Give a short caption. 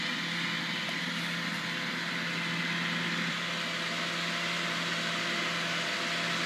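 Self-propelled crop sprayer's diesel engine running with a steady hum as the machine drives across the field toward the microphone.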